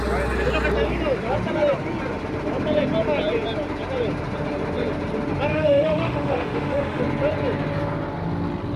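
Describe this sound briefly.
A vehicle engine running steadily under indistinct voices of several men talking.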